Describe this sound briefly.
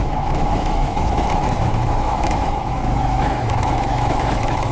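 Royal Enfield Himalayan 411 motorcycle riding up a steep, rough, sandy track, its single-cylinder engine running steadily under load with continuous road noise.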